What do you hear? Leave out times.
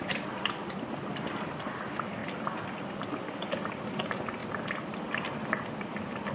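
Pesto sauce sizzling and bubbling in a pan on a gas burner as cream is poured in, with many small crackles over a steady hiss.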